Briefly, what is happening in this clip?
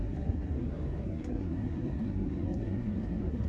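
Steady cabin noise of an Airbus A320neo on final approach: the rush of airflow and the engines, a dense low roar with a faint high whine over it, heard from inside the cabin.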